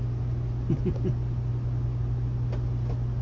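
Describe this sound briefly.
Steady low machine hum running throughout.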